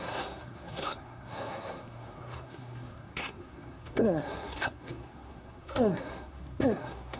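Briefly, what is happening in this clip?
Steel pouring shank and crucible clinking and rattling as the crucible of molten cast iron is tipped over a sand mold and lowered, over heavy breathing.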